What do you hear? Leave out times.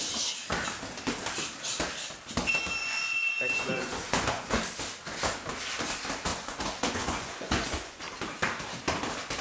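Boxing gloves thudding on gloves and bodies during sparring, an irregular run of punches and scuffing feet on the ring floor.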